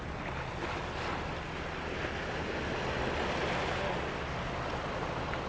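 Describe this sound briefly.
Small waves washing and lapping over seaweed-covered shoreline rocks, swelling and ebbing.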